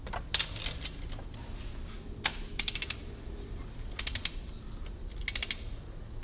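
Ratchet of a long-handled torque wrench clicking in short bursts of a few quick clicks, about five times, as a camshaft adjuster bolt is worked toward its 115 N·m tightening torque.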